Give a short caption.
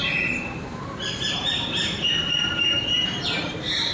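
Several birds chirping, a busy stream of short, high notes overlapping one another.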